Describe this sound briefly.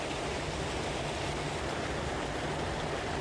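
Water pouring over a flow-over dam spillway: a steady, loud rushing.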